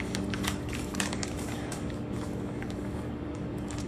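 Paper seed packets and the plastic sleeves of a binder crinkling and rustling as packets are pulled out and pages are turned. There are clusters of small crackles in the first couple of seconds, thinning out after.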